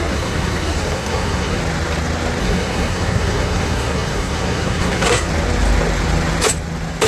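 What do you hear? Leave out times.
A steady low machine hum runs throughout.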